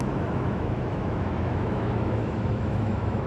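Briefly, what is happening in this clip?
Jet engine rumble of a British Airways Boeing 787-9 with Rolls-Royce Trent 1000 engines, flying low overhead on approach. The rumble holds steady as the airliner comes in head-on, passes overhead and moves away.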